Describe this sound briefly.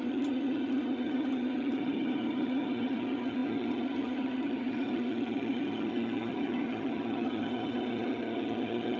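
Lionel O scale model train running on three-rail track, a steady rumble of wheels and motors as the cars roll past.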